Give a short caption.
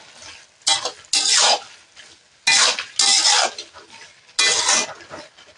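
Metal spatula scraping and stirring around a metal kadai as salt is mixed into a thick vegetable and amaranth-leaf curry.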